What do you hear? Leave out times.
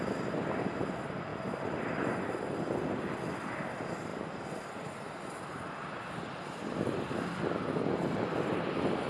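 Twin GEnx-1B turbofans of a Boeing 787 Dreamliner at takeoff thrust: a loud, steady jet roar through the takeoff roll and climb-out.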